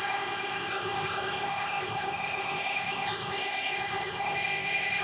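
CNC router spindle engraving a stone slab under a water coolant spray: a steady, high machine whine over a hiss of cutting.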